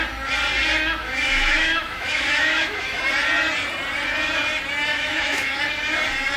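Wood storks calling: many birds at once in a continuous, overlapping chorus that swells and dips about once a second.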